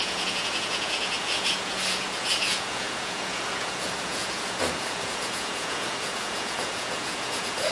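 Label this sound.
pencil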